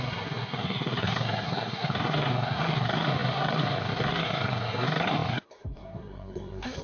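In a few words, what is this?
motorcycle engine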